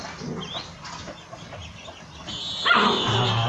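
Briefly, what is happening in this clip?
German shepherd puppies barking in quick short bursts as they play-fight.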